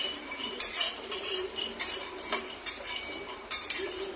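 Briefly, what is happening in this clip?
Metal spatula scraping and clinking against a metal kadai while almonds are stirred in it during dry-roasting.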